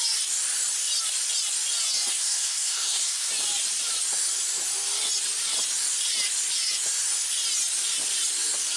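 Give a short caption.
Table-mounted wood router running with a high, wavering whine as a wooden board is fed against the bit to cut its edge, with brief breaks in the cutting.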